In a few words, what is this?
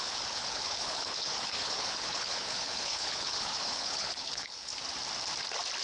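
stream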